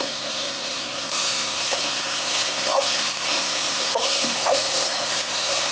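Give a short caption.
Blanched shredded dried squid sizzling in olive oil with garlic in a frying pan, stirred with a wooden spatula, with a few sharp knocks against the pan.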